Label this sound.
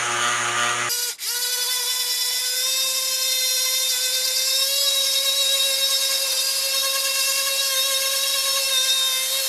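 sander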